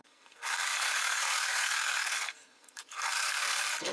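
Electric sewing machine running as it stitches a seam through pieced fabric scraps: a steady run of about two seconds, a short stop, then it runs again.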